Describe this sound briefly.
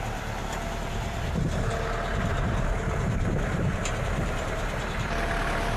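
Compact tractor's diesel engine running steadily while it lowers a boat on its trolley down the slipway.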